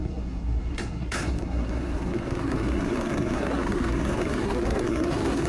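Film projector being switched on: two sharp clicks a little over half a second in, then a faint steady hum that slowly grows louder as it runs.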